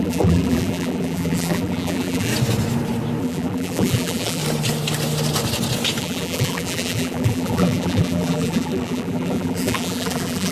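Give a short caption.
Kitchen cleaning by hand: scattered light knocks and clicks of things being handled and set down.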